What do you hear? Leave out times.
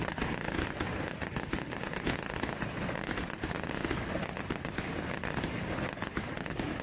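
Aerial fireworks bursting in quick succession: a dense, unbroken run of sharp bangs with no pause.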